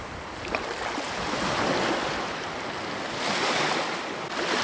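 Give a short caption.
Ocean surf.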